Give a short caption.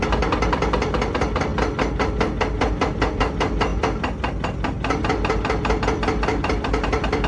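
Hydraulic breaker on a Zoomlion ZE335E excavator hammering rock.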